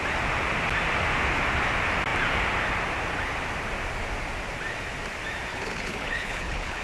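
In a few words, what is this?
wind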